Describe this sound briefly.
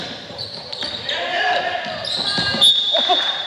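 Basketball being dribbled on a hardwood gym floor during a game, with players' and spectators' voices.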